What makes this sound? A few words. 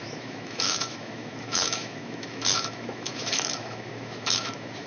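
ratchet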